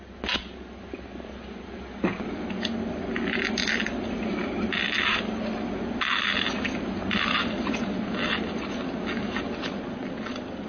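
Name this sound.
rotary tool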